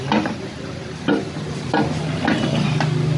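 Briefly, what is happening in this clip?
Sharp metallic clicks and taps, about a dozen at irregular spacing, from the parts of a Toyota Etios Liva manual gearbox being worked by hand as its case half is seated over the gears and selector.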